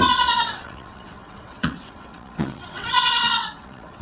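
Goat kid bleating twice, each call about two-thirds of a second long with a wavering pitch, with two short knocks in between.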